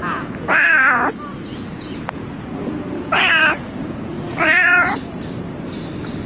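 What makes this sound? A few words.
cat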